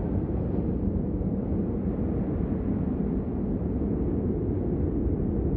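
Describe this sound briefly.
Steady low rumble of rushing wind, a flying-through-the-sky ambience.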